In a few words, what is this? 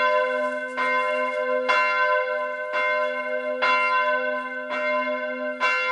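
church bell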